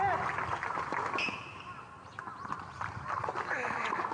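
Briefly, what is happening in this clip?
Tennis rallies on a hard court: sharp pops of racket strings striking the ball and the ball bouncing, with murmuring crowd voices.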